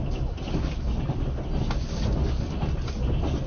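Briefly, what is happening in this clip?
Passenger train running along the track, heard from aboard: a steady low rumble of wheels on rail with a few faint clicks.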